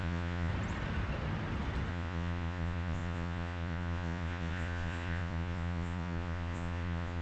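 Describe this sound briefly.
Freight train of covered hopper cars rolling past: a steady rumble of steel wheels on the rails.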